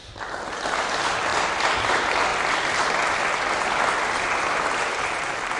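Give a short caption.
Audience applauding.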